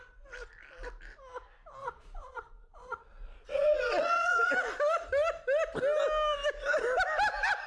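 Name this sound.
laughter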